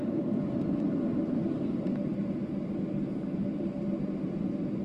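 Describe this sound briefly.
Cabin noise of a Boeing 737 taxiing.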